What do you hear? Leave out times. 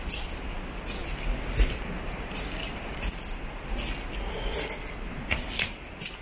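Footsteps crunching and rustling through forest undergrowth.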